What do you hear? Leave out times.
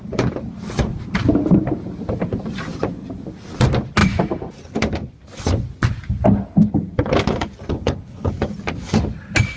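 Hockey stick and pucks on a plastic shooting pad on a wooden deck: a string of sharp clacks, scrapes and knocks as drag shots are taken one after another.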